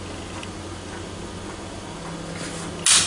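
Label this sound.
light switch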